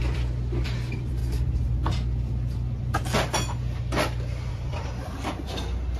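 Scattered knocks and clatters, a few sharp ones about a second apart, over a steady low hum, inside a race-car trailer where racing tyres are being mounted.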